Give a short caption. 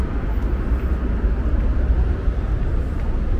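Street ambience of road traffic.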